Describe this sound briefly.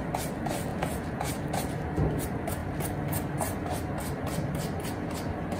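A small hand brush rubbing over a suede shoe's upper in quick, even, scratchy strokes.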